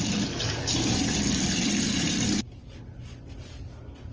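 Bathroom sink tap running, water pouring steadily into the basin, then shut off abruptly about two and a half seconds in.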